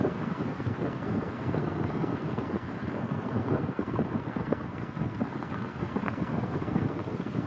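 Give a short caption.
Wind buffeting the microphone: a steady rushing noise with crackle and irregular gusts.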